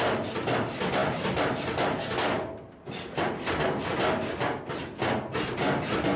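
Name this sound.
hammer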